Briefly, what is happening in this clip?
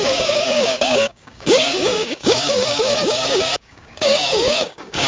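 Small air-powered right-angle die grinder with an abrasive disc, run in about six short bursts as it is switched on and off. Its whine wavers and dips as the disc is pressed into the old backing on the underside of a vinyl dash panel, grinding it away.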